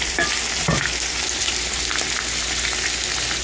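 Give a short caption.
Head-on shrimp frying in butter and garlic in a nonstick pan, a steady sizzle, with a wooden spatula clicking and scraping against the pan at irregular moments as the shrimp are stirred and turned.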